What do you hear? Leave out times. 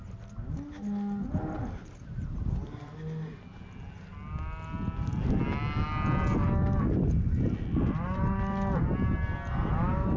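Cattle mooing.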